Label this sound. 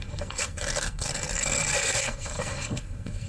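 paper tearing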